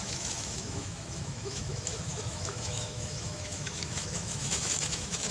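Water splashing and lapping as monkeys swim through a pond, with many small scattered splashes.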